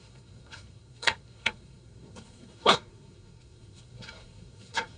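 Four sharp clicks and snaps from hands working black electrical tape onto a bandsaw's power cord, the loudest about three seconds in, over a faint steady hum.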